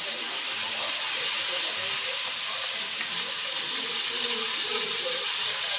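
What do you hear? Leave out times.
Steady watery hiss of a pot heating on the stove, growing slowly louder.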